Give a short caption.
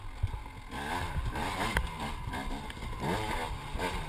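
Dirt bike engine revving up and down as it is ridden along a trail, its pitch repeatedly rising and falling, with a few sharp knocks from the bike over the bumps.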